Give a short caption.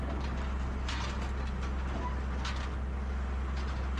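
New Holland 1069 self-propelled bale wagon running steadily in the field, with crackling and scraping in several short bursts as a small square straw bale is picked up and dragged up the loading chute.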